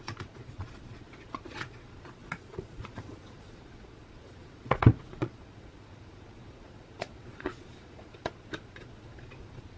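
A CD album's packaging and photo book being handled: scattered light clicks, taps and rustles, with one louder knock about four and a half seconds in.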